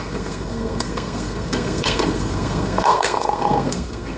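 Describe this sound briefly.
Scattered clicks and knocks of kitchen tools and bowls being handled on a worktop, a handful of separate sharp ones.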